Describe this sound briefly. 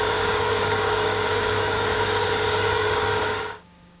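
Street traffic: a steady wash of road noise with low engine rumble from passing cars.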